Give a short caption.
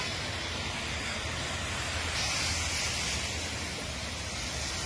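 Cars and motorbikes driving through a flooded road: a steady rushing of tyres through water with engine rumble, swelling as vehicles pass.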